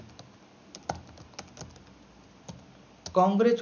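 Computer keyboard being typed on: a run of irregular, fairly faint key clicks as a word is typed out. A man starts speaking near the end.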